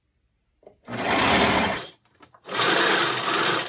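Brother overlocker (serger) running in two short bursts of about a second each, with a brief stop between, as it stitches a side seam of the pants.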